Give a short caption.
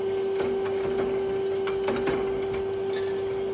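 Power press running with a steady hum while hot steel rods are pressed to form their heads, with irregular sharp metal clanks from the strokes and the handling of the rods.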